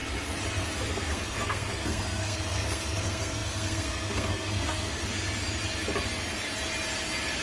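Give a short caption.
Takamaz X-15 CNC lathe running a cut.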